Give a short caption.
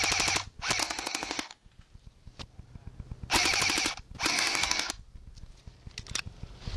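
Battery-powered airsoft gun firing on full auto: four short bursts of rapid, closely spaced shots in two pairs, with leaves rustling between them.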